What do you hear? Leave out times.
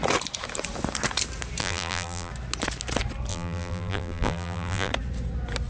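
Irregular rustling, crackling and sharp clicks of handling noise, the phone and clothing rubbing and knocking against cardboard boxes in a cramped space, over a steady low hum.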